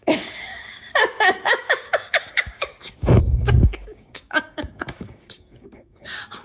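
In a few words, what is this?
laughter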